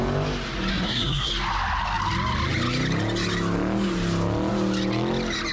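A car spinning its tires in a sideshow donut: the engine revs up and down again and again over the continuous screech of the tires.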